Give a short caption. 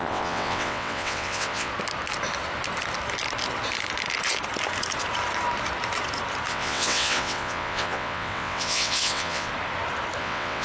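A model railway wagon being unboxed: a clear plastic packaging tray slid out of its cardboard box and handled. Many small crackles and clicks, with a few louder scrapes of plastic against card.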